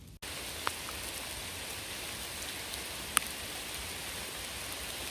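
Steady rain hiss that comes in abruptly about half a second in, with a low rumble beneath and two brief sharp ticks.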